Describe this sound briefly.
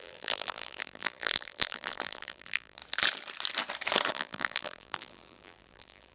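Foil trading-card booster pack wrapper crinkling and tearing as it is ripped open by hand, in dense crackly bursts.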